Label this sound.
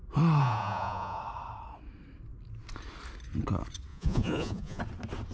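sigh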